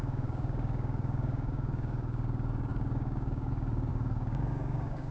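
Royal Enfield Meteor 350's single-cylinder engine running steadily under way, heard from the rider's seat, with a slight change in its note near the end.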